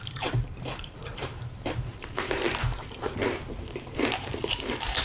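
Crisp crunching of a crunchy chatpate snack, a run of irregular dry crackles close to the microphone.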